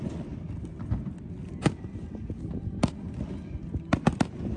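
Aerial fireworks shells bursting: single sharp bangs about two seconds in and three seconds in, then a quick run of three a little after four seconds, over a low background rumble.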